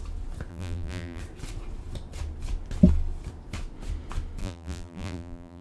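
A tarot deck being shuffled by hand: a run of soft, irregular card clicks and riffles. About halfway through there is a brief hum of voice.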